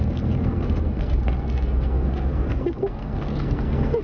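Steady low rumble of car cabin noise, engine and road sound inside a car, with a brief voice sound about three seconds in.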